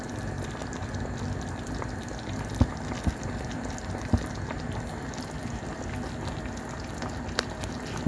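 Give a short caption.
Liquid simmering in a frying pan: steady bubbling with irregular small pops and ticks, as the soda, lemon and soy sauce broth around chicken nuggets boils down.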